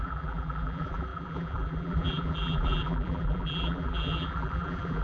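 Motorcycle riding at highway speed, with steady engine and road noise. A vehicle horn toots five short times in the middle.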